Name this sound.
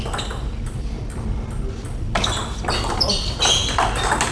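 table tennis ball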